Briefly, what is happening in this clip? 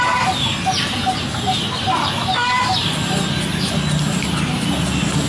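Chickens clucking a few times in the background.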